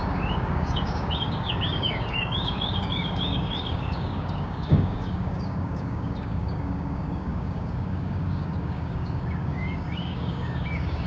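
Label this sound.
bird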